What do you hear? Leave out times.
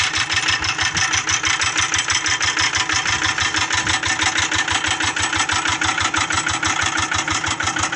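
Kubota RD85 DI-1S single-cylinder diesel engine on a hand tractor running steadily, its firing strokes making an even, regular beat.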